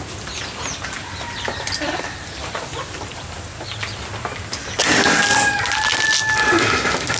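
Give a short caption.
Chickens clucking.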